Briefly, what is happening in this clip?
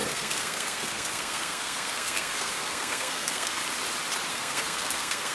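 Steady rain falling, a continuous hiss with the fine patter of individual drops.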